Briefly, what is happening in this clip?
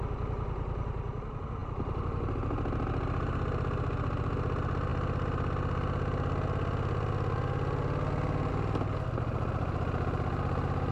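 Honda Rebel 1100's parallel-twin motorcycle engine running steadily at a low, even pace.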